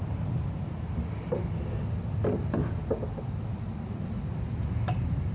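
Insects chirping in a steady, evenly pulsing rhythm, with a few faint knocks about halfway through.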